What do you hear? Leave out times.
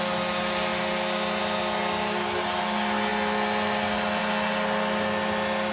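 Arena goal horn blaring one long, steady note over a cheering, clapping crowd, the signal of a home-team goal.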